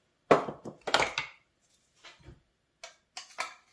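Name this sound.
food chopper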